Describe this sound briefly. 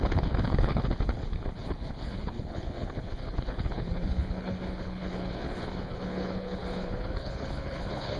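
The supercharged, intercooled 255 hp engine of a 2011 Sea-Doo Speedster 150 jet boat runs with a steady drone under the hiss of its jet spray.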